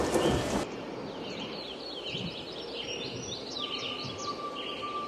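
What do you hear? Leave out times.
A burst of rumbling, hissing noise like thunder and rain.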